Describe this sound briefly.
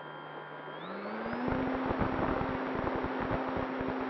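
Durafly Tundra RC plane's electric motor and propeller heard from on board.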